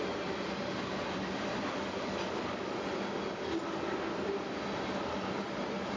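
Tank cars of a freight train rolling past: a steady rumble and clatter of steel wheels on the rails, with a faint steady hum underneath.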